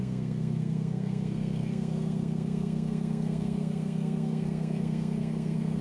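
Mini excavator's small diesel engine idling steadily.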